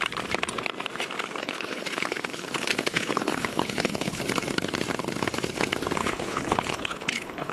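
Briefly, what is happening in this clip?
Ice skate blades gliding and scraping over natural ice: a steady scraping hiss with many small crackling clicks.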